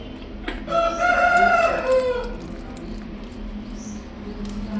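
One long animal call about half a second in, holding its pitch and then falling at the end, over a faint steady low hum.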